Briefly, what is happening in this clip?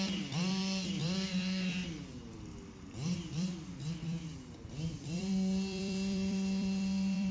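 Losi DBXL 1/5-scale buggy's small two-stroke petrol engine running at high revs while towing a child on a sled through snow. It holds a steady pitch for long stretches.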